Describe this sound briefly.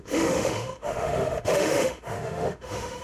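Tiger roaring and snarling again and again.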